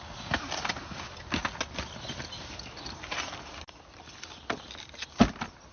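Irregular clattering and knocks of luggage being handled: suitcase wheels rolling over a concrete pavement, then suitcases being loaded into a car boot, with one loud thump near the end.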